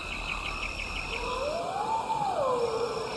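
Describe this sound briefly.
Night bush ambience: steady insect trilling and chirping.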